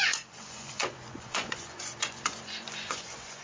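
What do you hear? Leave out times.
Plastic retaining clips of a new BMW kidney grille snapping into place as the grille is pressed home by hand.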